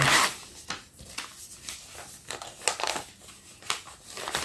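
Cross-stitch kit packaging rustling and crinkling as it is handled. There is a louder rustle at the start, then faint scattered crinkles and clicks.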